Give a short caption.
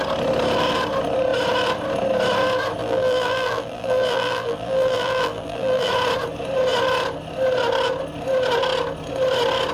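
A Bridgeport milling machine running in back gear while its disc cutter takes a cut, with a steady squeak.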